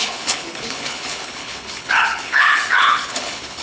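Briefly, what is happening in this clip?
Caged shelter dogs barking in rapid, overlapping volleys, with two short lulls between the bursts.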